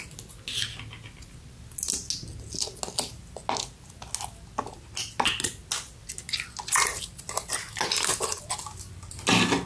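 Clear slime being pulled from a plastic jar and squeezed in the hand, giving off irregular sticky crackles and small pops as it stretches and traps air.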